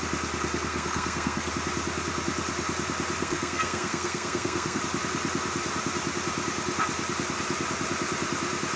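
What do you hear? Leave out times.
A small engine running steadily with a rapid, even pulse.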